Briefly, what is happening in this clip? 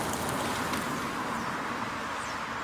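Outdoor street sound cut together from several shots.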